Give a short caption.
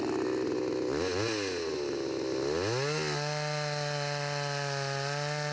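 Homelite XL123 two-stroke chainsaw held at full throttle, cutting through green oak with a freshly touched-up chain.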